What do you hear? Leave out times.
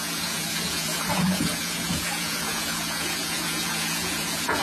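Water moving in a large fish tank over a steady low hum, broken by a few short splashes and knocks as a net is worked through the water after a tarpon.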